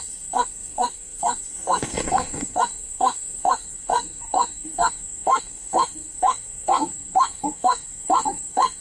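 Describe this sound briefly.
White-breasted waterhen calling.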